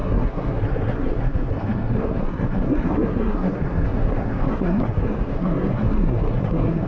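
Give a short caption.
Suzuki GSX-R1000's inline-four engine running steadily while the motorcycle cruises at road speed, over a constant rushing noise.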